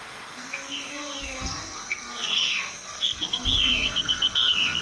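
Rainforest birds calling: several short whistles that slide downward, then a fast trill of repeated notes from about three seconds in, over a steady high-pitched insect buzz.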